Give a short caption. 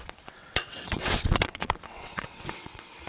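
Steel ruler and tools being picked up and handled on a workbench: scattered metal clinks and clicks.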